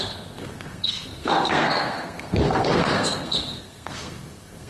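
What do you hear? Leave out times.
Squash rally in a reverberant glass-walled court.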